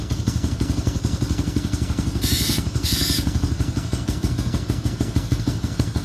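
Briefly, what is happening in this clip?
Vespa scooter engine idling steadily, with an even, fast pulse and no revving.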